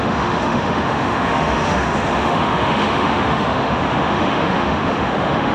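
Steady road traffic noise from a nearby street: an even hum of passing cars.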